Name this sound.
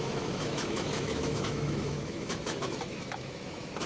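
screwdriver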